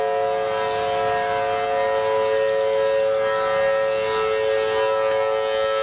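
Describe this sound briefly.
Federal Signal Thunderbolt 1000T siren, its 4/5-port rotor sounding a steady two-note chord while the horn rotates, so the sound swells and fades slightly as it sweeps round. This is a scheduled siren test.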